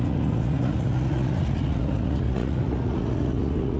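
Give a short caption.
Car engine running while driving, steady with road noise.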